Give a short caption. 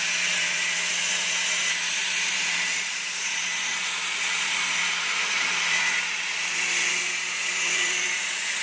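Electric angle grinder running steadily and grinding metal: a constant motor hum under the hiss of the disc on the workpiece.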